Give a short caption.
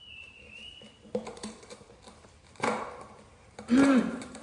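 A baby monkey handling a milk powder tin, making scattered knocks, taps and scrapes as it grabs and paws at the can.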